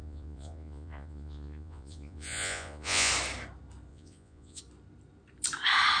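A person eating spicy instant ramen noodles: soft chewing with faint mouth clicks, broken by two loud breathy rushes of air about two seconds in and another shortly before the end.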